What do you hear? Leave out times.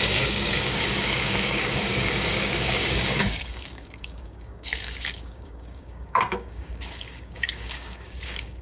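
Cabbage being shredded and rinsed.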